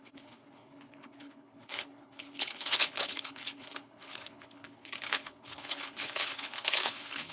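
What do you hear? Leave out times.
Unboxing handling sounds of a laptop box and its packaging: a few sharp clicks and knocks.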